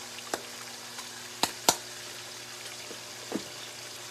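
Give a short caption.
Bacon sizzling steadily as it fries in a skillet.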